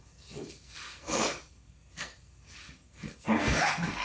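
A series of short, breathy puffs of air, about six of them at uneven intervals, the loudest a little over a second in and a longer run near the end.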